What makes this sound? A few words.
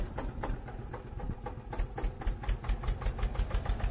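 tractor engine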